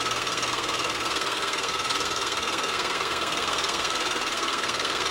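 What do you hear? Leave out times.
8mm film projector running: a steady, fast mechanical clatter from the film-advance mechanism, with a thin steady whine over it.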